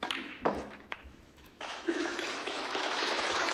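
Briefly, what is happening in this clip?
Snooker balls clicking sharply as shots are played on the table.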